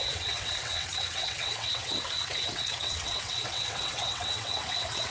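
A cricket chirping steadily in a high, even pulse, roughly four to five chirps a second, over a steady hiss of rain.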